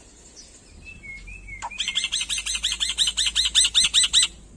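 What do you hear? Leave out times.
Black-winged myna singing.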